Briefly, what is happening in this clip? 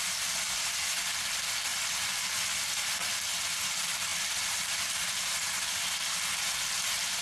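Bacon and cabbage sizzling in hot oil in a frying pan as sauces are spooned over them, with a couple of light taps.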